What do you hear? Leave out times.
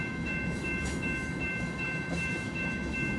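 A long string of loaded crude-oil tank cars rolling steadily past, with a low rumble and wheel clatter. Over it the grade-crossing warning bell rings continuously as a set of steady high tones.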